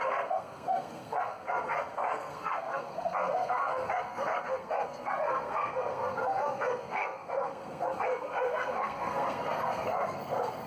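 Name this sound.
dog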